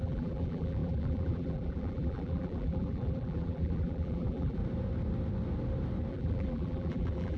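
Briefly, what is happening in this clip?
Airbus A320 jet engines at climb power heard inside the cabin during the climb after takeoff: a steady, loud low rumble with a constant droning hum over it.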